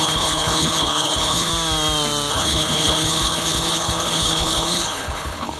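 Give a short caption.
Stihl MS660 two-stroke chainsaw with its stock factory cylinder running flat out while bucking a large red oak log, the engine pitch dipping and recovering several times as the chain works through the cut.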